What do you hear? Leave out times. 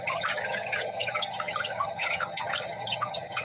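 Aquarium water trickling and dripping, a continuous irregular patter of small splashes over a low steady hum.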